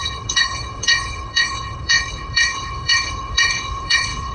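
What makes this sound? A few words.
crossing bell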